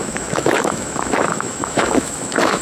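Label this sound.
footsteps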